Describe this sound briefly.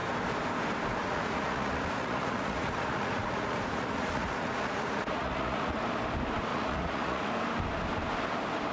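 Steady engine drone with a constant hum held at a few fixed pitches, under wind noise.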